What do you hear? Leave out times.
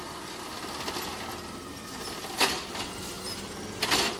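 Automated side-loader garbage truck's hydraulic arm lifting and emptying a trash cart, the truck's engine and hydraulics running throughout.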